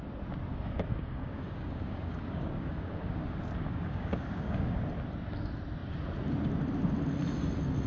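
Steady wind rumble on the microphone of a kayak-mounted camera out on open water, with a few faint clicks.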